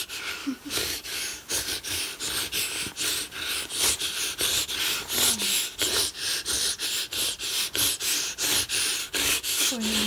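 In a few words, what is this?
breathing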